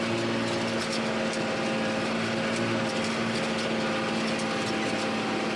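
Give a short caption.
A John Deere 8100 tractor's six-cylinder diesel engine running steadily under load while it pulls a disk ripper through the soil, heard from inside the cab.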